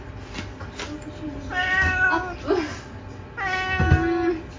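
Domestic cat meowing, three drawn-out meows about a second and a half apart, begging for the food being cooked.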